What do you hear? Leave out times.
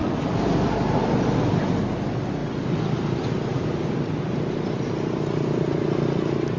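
Steady rushing wind noise on the microphone.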